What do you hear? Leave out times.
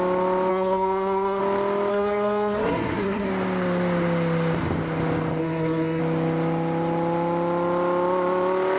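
The Fisker Latigo CS's RD Sport V10 engine and exhaust under way on the road. The engine pitch climbs and eases slowly.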